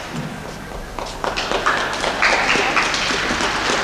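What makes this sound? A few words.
applause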